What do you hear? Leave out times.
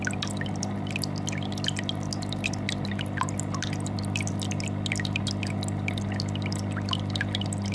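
Aquarium air bubbler bubbling, a continuous patter of small pops, over the steady low hum of a fish tank filter vibrating.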